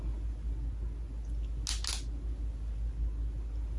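Two quick clicks of penlight switches about halfway through as the lit light changes from one hand to the other, otherwise quiet room tone.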